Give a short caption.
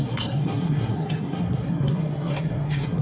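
Metal chopsticks clicking and scraping against a glass salad bowl as pieces are picked up, in irregular sharp clicks with a few louder ones, over a steady low hum.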